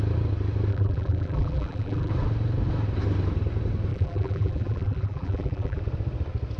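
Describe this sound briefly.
Motorcycle engine running steadily under way on an unpaved dirt track, a low drone with some rattle from the rough surface.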